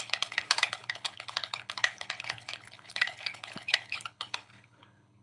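Metal teaspoon stirring sauce in a glass measuring jug, clinking rapidly against the glass, then stopping about four and a half seconds in.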